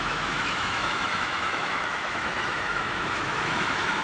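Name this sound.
freight train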